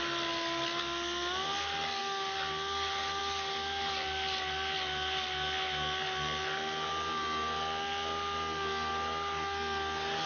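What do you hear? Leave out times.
Air-powered sander with an 80-grit disc scuffing a black plastic car part to prepare it for body filler.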